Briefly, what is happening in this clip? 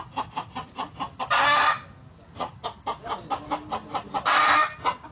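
A chicken cackling: long runs of quick, evenly spaced clucks, several times rising into a louder squawk.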